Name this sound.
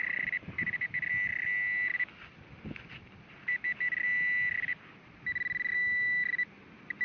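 metal detector pinpointer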